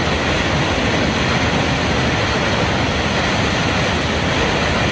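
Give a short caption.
Kegon Falls, a tall plunge waterfall, sending down a heavy, unbroken rush of falling water: a steady, even roar with no changes.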